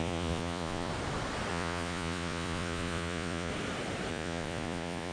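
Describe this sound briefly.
Ocean surf breaking and washing up a sandy beach.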